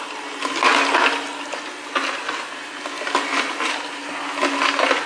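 Vertical slow juicer's motor running with a steady low hum, its auger crushing produce, with scattered short cracks and knocks.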